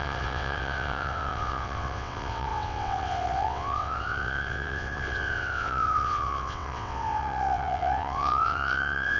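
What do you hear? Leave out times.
Fire engines on an emergency run.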